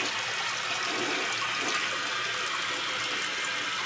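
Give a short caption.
Toilet flushing: water rushing and swirling in the bowl as it carries a load of french fries down the drain.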